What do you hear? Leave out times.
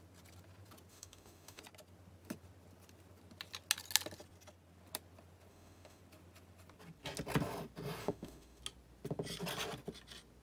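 Small laser-cut wooden parts and a stepper motor being handled and fitted together.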